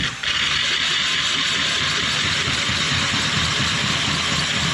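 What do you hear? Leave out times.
Cordless drill turning a hole saw as it cuts into a ceramic wall tile.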